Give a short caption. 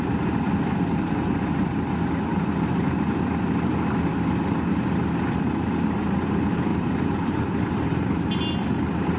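Engines of heavy road-paving machinery running steadily.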